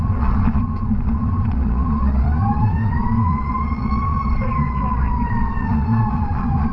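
Fire truck siren winding up about two seconds in to a high wail, then slowly falling in pitch. Under it runs the steady rumble of the Sutphen ladder truck's Caterpillar C12 diesel, heard inside the cab. A short high beep repeats about twice a second.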